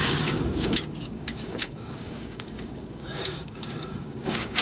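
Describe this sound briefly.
Metal hand tools on engine bolts: a socket on an extension bar clinking and tapping against the bolts and the engine casting, in irregular clicks and knocks, as bolts around the crankshaft rear seal housing are worked.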